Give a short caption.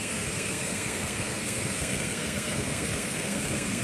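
Homemade brushless mini table fan running steadily at speed, its spinning blade giving an even whir of moving air with a high, constant whine over it.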